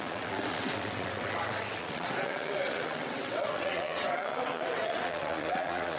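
Indistinct voices of spectators and coaches talking and calling out in a large, echoing hall, with a couple of faint knocks.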